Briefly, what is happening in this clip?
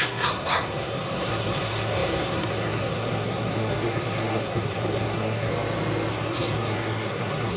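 Food sizzling in a hot wok while a metal spatula scrapes and clanks against the pan.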